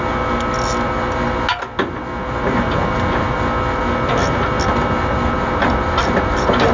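A steady mechanical hum, with a sharp click about two seconds in. In the second half comes a run of small metallic clicks, about three or four a second, from a ratchet and socket loosening an air-conditioner compressor's mounting bolt.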